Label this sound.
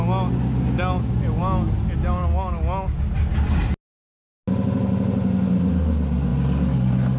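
car engine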